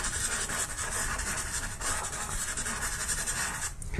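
Faber-Castell Pitt pastel pencil scratching across paper in rapid back-and-forth hatching strokes, laying mid-grey into a background.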